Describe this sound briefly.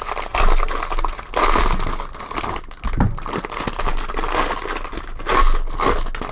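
Foil trading-card pack wrapper being torn open and crinkled by hand as the cards are pulled out, a continuous crackle with several louder swells.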